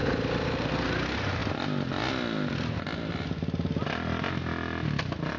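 ATV (quad bike) engine revving up and down repeatedly as the quad churns through deep mud, its pitch rising and falling several times.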